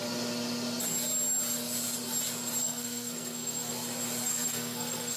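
Table saw running and ripping plywood fed through with a push stick: a steady high whine with hiss starts about half a second in, over a low hum.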